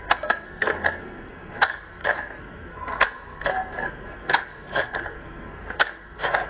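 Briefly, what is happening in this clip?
Sun stapler-style hand sewing machine squeezed repeatedly to stitch through cloth.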